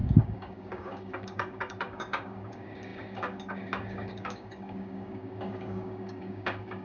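Plastic spoon tapping and scraping against glass dessert bowls while pressing toasted kunafa shreds level: a string of light, irregular clicks over a steady low hum.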